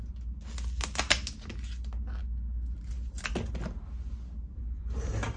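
Kitchen scissors snipping through raw crab shell and legs: sharp crunching clicks in three short clusters, the loudest about a second in.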